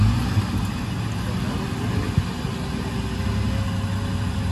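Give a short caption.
Toyota Land Cruiser's engine running with a steady low rumble, hooked by a recovery strap to a disabled truck.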